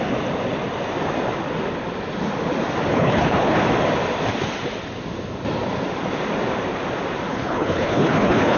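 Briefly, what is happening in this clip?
Small Gulf of Mexico surf breaking and washing up a sandy beach.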